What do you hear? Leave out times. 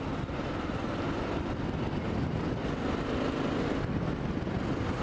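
Yamaha XT 600 single-cylinder motorcycle riding in city traffic, heard from a helmet-mounted camera with steady wind rush over the microphone.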